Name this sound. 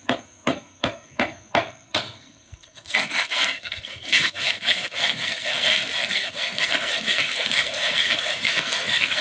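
brick mould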